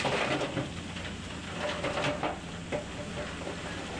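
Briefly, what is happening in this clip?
Heavy diesel construction machinery running, with a continuous rumble and clatter of rock and stone.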